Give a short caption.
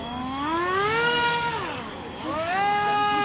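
A model boat's motor whining as the throttle is worked.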